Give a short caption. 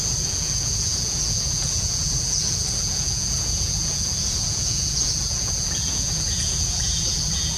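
Steady high-pitched drone of a forest insect chorus, two even tones that hold unbroken, over a low rumble.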